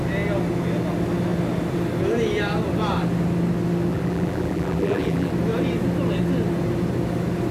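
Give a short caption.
Steady electrical hum from a stationary TEMU2000 Puyuma tilting EMU standing at the platform, with voices in the background at times.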